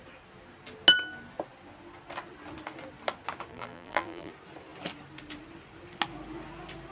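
Small hard makeup containers and tools being handled: one sharp clink that rings briefly about a second in, then a scattered run of lighter clicks and taps.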